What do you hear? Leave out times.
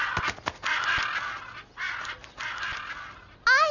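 Recorded bird calls, crow-like cawing.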